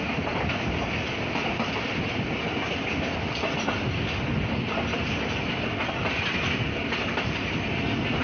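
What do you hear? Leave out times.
Passenger coach wheels rolling and clicking over rail joints, heard from the open coach door. The train's HGMU-30 diesel locomotive sounds three short horn blasts.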